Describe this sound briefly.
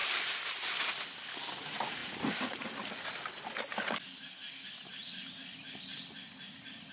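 Insects trilling steadily on one high pitch, with a few light clicks and handling noises.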